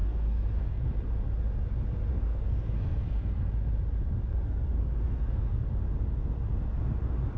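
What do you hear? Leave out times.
Car driving slowly on a paved road: a steady low rumble of engine and tyre noise, with slight swells now and then.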